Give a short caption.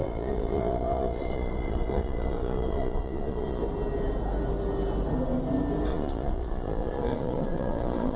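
CSR-built electric multiple unit running at speed, heard from inside the car: a steady rumble of wheels on the rails with the whine of the electric traction equipment, which drifts slowly up and down in pitch, under passenger chatter.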